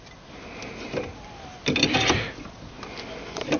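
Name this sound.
C-clamp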